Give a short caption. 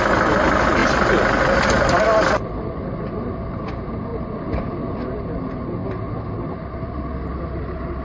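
Indistinct voices over outdoor background noise, in several short edited segments that change level suddenly.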